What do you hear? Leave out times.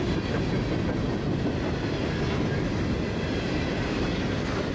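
CSX freight train's flatcars, loaded with trash containers, rolling steadily past with a continuous clickety-clack of steel wheels on the rails.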